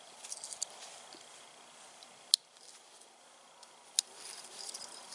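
Small folding multi-tool being handled as its tools are folded and opened: light metallic clicking and rattling, with two sharp snaps, the first about two and a half seconds in and the second a second and a half later.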